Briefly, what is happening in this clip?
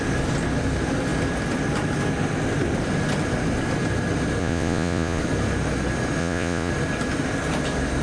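Cabin noise inside a Volvo B8RLE city bus: the diesel engine runs under steady road noise. A thin steady whine runs throughout, and a few sharp clicks or rattles come through.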